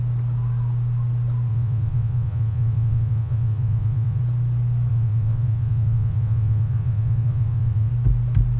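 Steady low hum with a faint hiss behind it, and a couple of faint clicks near the end.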